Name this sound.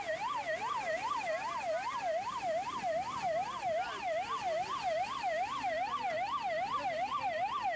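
siren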